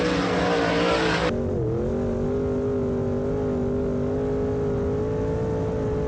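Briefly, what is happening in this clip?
In-car sound of a dirt-track modified race car's engine running on track, its pitch rising and falling.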